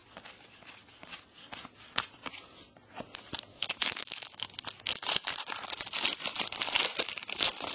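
Foil trading-card pack being torn open and its wrapper crinkled: a run of sharp crackles, sparse at first and busier and louder from about three and a half seconds in.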